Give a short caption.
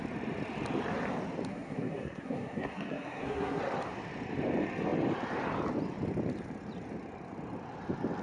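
Wind buffeting the microphone of a camera on a moving e-bike, a constant gusty rush with tyre rumble from the concrete sidewalk.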